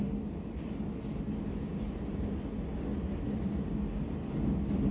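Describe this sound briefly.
Inside an 81-726.1 "Baltiets" metro car running through the tunnel: a steady rumble and hum with scattered clacks from the wheels on the rails.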